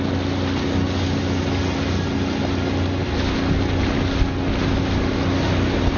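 A small RIB's 30 hp outboard motor running at a steady low speed, with wind on the microphone and water rushing along the hull. The engine note cuts off abruptly shortly before the end.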